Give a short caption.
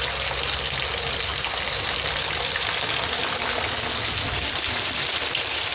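Steady rain falling, an even hiss with scattered drops tapping.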